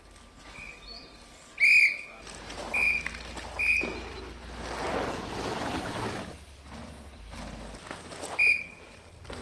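A shrill whistle blown in short, sharp blasts, the loudest and longest about two seconds in, more at about three, four and eight and a half seconds. In between, a rushing noise swells and fades as a downhill mountain bike rolls past over the course's wooden ramp.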